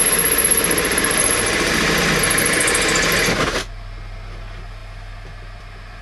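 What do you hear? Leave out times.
Cordless drill running under load as it bores a hole through the top of a fuse board, a loud, steady grinding with a high whine.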